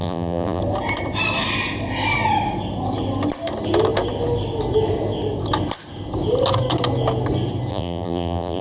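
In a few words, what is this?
toy car door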